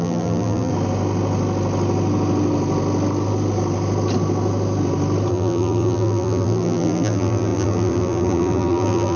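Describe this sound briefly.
Tractor-type engine idling steadily with a constant low hum.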